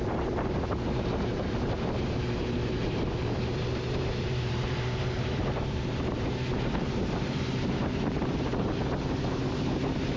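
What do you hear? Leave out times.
Motorboat engine running under way, with water rushing along the hull and wind buffeting the microphone.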